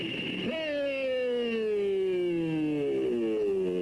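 Race car engine winding down, its pitch falling steadily for about three seconds, then stepping up briefly and falling again.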